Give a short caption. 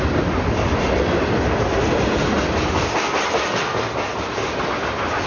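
Freight train of hopper cars rolling past: loud, steady rumble of steel wheels on rail with a clickety-clack as the wheels cross the rail joints.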